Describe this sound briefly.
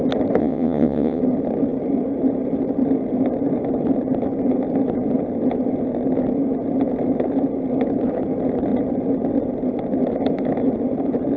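Steady riding noise from a moving bicycle: wind rushing over the microphone together with tyre and road rumble.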